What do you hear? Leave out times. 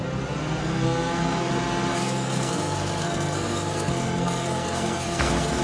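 Hot air popcorn popper's fan motor spinning up.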